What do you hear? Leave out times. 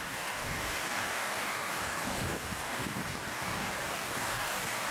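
Heavy tropical-storm rain pouring down in a steady hiss.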